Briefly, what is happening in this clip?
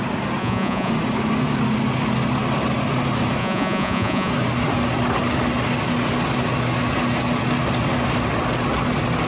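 Mack LR garbage truck engine held at a raised, steady speed while the McNeilus rear-loader packer cycles.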